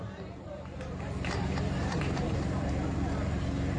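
A steady low hum that builds up about a second in, with a few faint clicks around the middle.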